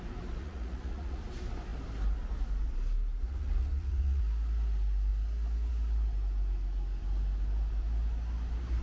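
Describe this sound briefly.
City street traffic on a wet road: a steady low engine rumble from large vehicles close by, with cars passing and tyres hissing on the wet surface.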